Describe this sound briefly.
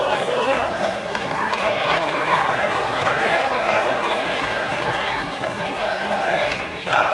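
Many overlapping voices shouting and calling without clear words at an outdoor football match: players, coaches and supporters.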